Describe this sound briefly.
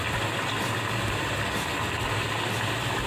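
Sweet potato fries deep-frying in hot oil: a steady sizzle over a low, steady hum.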